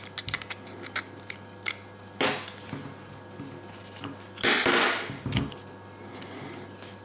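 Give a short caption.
Small metal clicks and scrapes as a small screwdriver works a thin flat washer off the central shaft inside a Campagnolo QS shifter.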